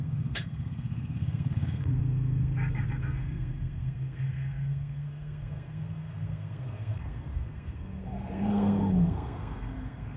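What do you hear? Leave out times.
Road traffic.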